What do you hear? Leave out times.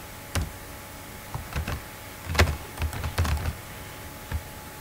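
Computer keyboard being typed on: irregular keystrokes, some single and some in quick runs, with short pauses between.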